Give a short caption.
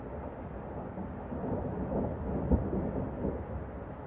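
Rolling thunder: a low rumble that starts abruptly, swells and rolls on.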